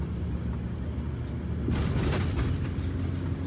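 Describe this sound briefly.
Steady engine and road noise inside the cab of a Blue Bird Wanderlodge motorhome cruising on the highway.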